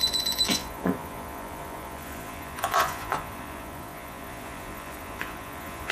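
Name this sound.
kitchen timer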